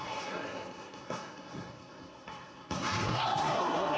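Indoor volleyball rally in an echoing gymnasium: a few light knocks, then a sharp smack of the ball being hit about three seconds in, followed by players calling out.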